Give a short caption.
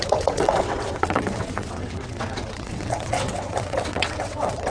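Backgammon play: a quick run of sharp clacks from dice shaken in a cup and thrown onto the board, among scattered clicks of checkers being moved and set down.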